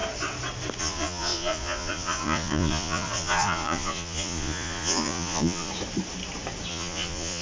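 Chow Chow dog panting in quick, soft breaths, with a few faint knocks.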